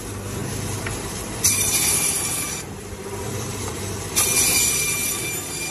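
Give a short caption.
Meat bandsaw running with a steady motor hum.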